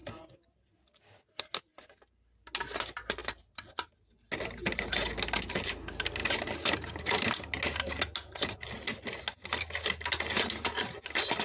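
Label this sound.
plastic handling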